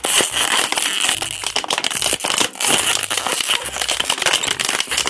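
Empty plastic water bottle, lid screwed on, crackling and crinkling in a dense, irregular run as it is twisted and squeezed hard to compress the air inside.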